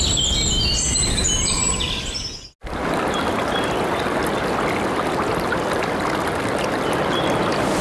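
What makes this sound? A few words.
running water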